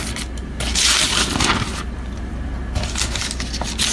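Bible pages rustling as they are handled and turned, in a few short bursts of papery crinkling.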